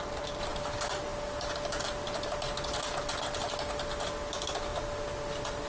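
Computer keyboard being typed on: a quick, irregular run of key clicks as a line of text is entered.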